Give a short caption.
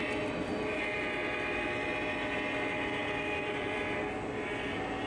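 Model trains running on a layout.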